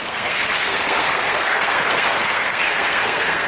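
Audience applauding, a steady burst of clapping that starts at once and dies away near the end.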